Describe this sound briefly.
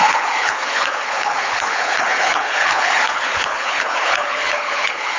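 Audience applauding.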